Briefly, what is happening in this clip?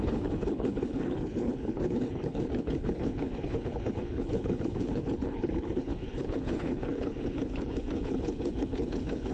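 Wiegand summer bobsled rolling fast down its metal trough.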